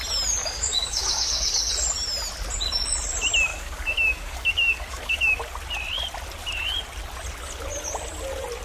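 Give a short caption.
Birds chirping: short high chirps and trills come in clusters over a faint steady hiss.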